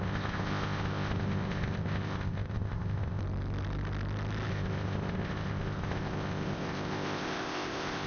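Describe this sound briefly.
Racing sidecar outfit's engine close to the microphone and very loud, running at low revs as the outfit rolls slowly.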